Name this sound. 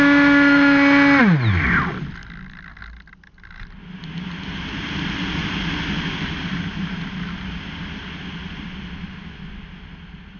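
RC airplane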